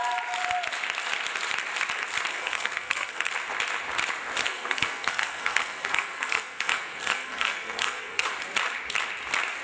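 Audience applauding a stage performance, many hands clapping densely; in the second half the clapping falls into a steady rhythm of about three claps a second.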